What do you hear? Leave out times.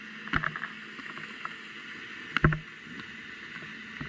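Underwater sound picked up by a submerged camera: irregular sharp clicks and knocks, some with a dull thud, over a faint steady hiss of water.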